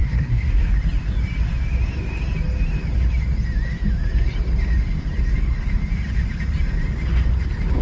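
Wind rumbling on the microphone outdoors, with a faint wavering high-pitched tone running over it.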